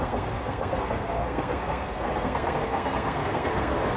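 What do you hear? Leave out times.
Train running on the track, heard from an open passenger-coach doorway.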